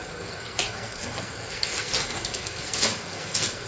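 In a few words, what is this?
plastic bag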